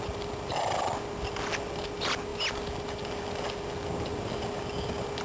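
Palomino Morgan mare's hooves on soft dirt footing as she moves around the pen at speed. About half a second in there is a short, loud rushing burst, followed by two sharper short sounds a little later.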